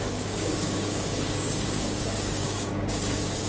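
Compressed-air gravity-feed spray gun hissing steadily as it sprays, with a brief break about two and a half seconds in.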